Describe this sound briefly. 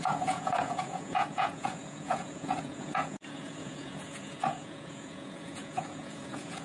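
Cleaver chopping vegetables on a wooden cutting board.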